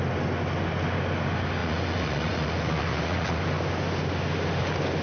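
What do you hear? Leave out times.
A steady low hum and rumble under an even noise bed, with a faint, evenly repeated high chirping of night insects.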